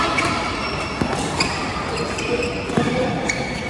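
Doubles badminton rally in a large hall with several games going on: several sharp, irregularly spaced hits of rackets on shuttlecocks and short squeaks of shoes on the court mats, over a steady echoing background of play from other courts.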